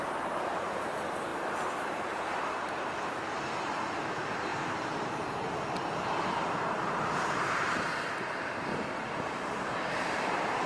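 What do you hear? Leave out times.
Boeing 737's CFM56 turbofan engines running at low taxi power: a steady jet rush with a high hiss, easing a little as the airliner moves away.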